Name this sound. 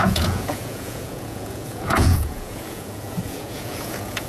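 thud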